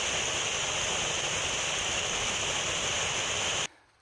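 Mountain stream rushing steadily over rocks; the sound cuts off abruptly near the end.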